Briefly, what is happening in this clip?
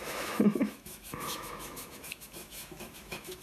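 Fingertips rubbing and smudging oil pastel on paper.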